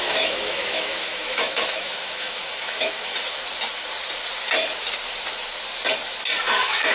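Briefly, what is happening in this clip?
Cabbage and amaranth-leaf pakodi deep-frying in hot oil in a steel kadai, with a steady sizzle.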